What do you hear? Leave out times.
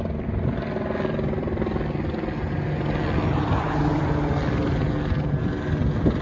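Police helicopter flying low overhead, its rotor and turbine noise loud and continuous, with a slowly shifting sweep in the sound as it passes.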